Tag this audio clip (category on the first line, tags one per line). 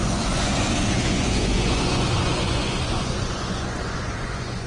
Sound effects > Vehicles
transportation
vehicle